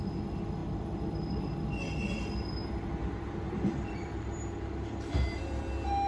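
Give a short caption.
Interior sound of a Heisei Chikuho Railway diesel railcar: steady rumble of the running train.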